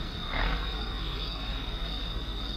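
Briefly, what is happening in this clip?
Crickets chirping in a steady, continuous high trill.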